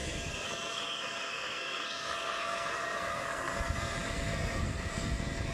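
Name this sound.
vacuum cleaner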